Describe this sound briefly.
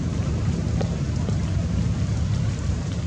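Steady outdoor background noise, heaviest in the low range.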